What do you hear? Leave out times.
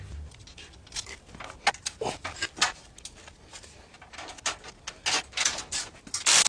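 Hand tools and fasteners on a steel go-kart frame: scattered metallic clinks and clicks.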